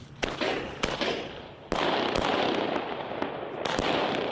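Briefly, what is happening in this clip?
A 25-shot, 25 mm consumer firework battery (cake) firing.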